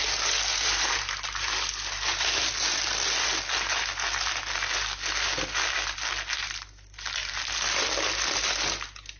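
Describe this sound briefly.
Piping bag crinkling and rustling as it is filled with whipped cream and handled.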